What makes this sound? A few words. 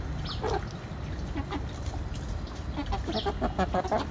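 chicken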